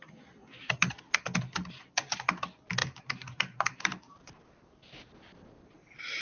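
Typing on a computer keyboard: a quick, uneven run of keystrokes lasting about three and a half seconds, followed near the end by a short hiss.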